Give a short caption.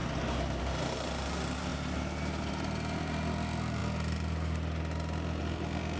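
Procession of vintage Vespa scooters and small classic Fiat cars driving slowly past, their small engines running at low revs.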